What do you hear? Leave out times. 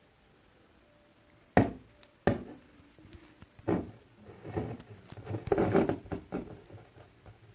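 Handling noise from woollen yarn being wound around a glass bottle.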